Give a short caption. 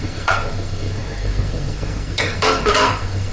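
Cumin and mustard seeds crackling in hot oil in a kadhai, stirred with a metal spatula.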